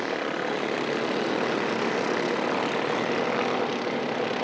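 Several Junior 2 off-road karts with small 265cc Subaru single-cylinder engines running at speed together, a steady droning of engines.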